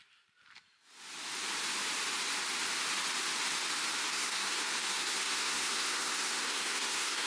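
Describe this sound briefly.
Waterfall: a steady, loud rush of water pouring over a rock ledge into a pool.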